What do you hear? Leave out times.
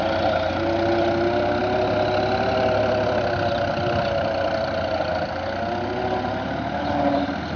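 Tractor's diesel engine running steadily under load while pulling a rotary tiller, a hum whose pitch wavers slightly; it grows a little fainter as the tractor moves away.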